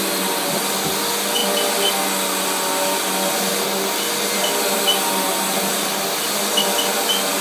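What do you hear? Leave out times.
Vacuum cleaner running steadily, an even motor hum with a whooshing airflow noise.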